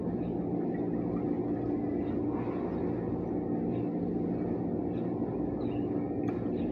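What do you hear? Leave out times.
Machinery running with a steady, constant-pitched low hum.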